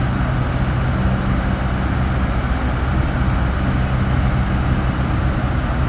Novakova ulica, Maribor, Slovenia - corners for one minute
one minut for this corner: Novakova ulica 5